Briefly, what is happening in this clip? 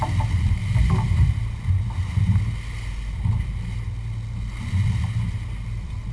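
Twin outboard boat motors running steadily under way, a low rumble mixed with wind buffeting the microphone and the hiss of the wake. A single sharp thump stands out late on.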